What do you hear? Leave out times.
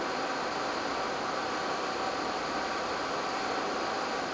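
Fire engines running steadily to drive their pumps while hoses and the aerial ladder spray water: a constant mechanical drone with hiss and a few steady tones that never changes.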